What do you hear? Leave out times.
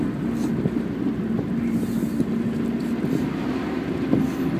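Nissan car engine running at a steady pitch while driving in gear, heard from inside the cabin with road noise.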